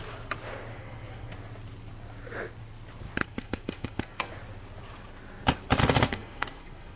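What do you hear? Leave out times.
Paintball markers firing in rapid strings of shots.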